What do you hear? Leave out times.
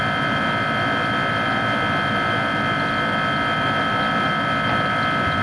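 Refrigerator running: a steady hum with a high, even whine over it.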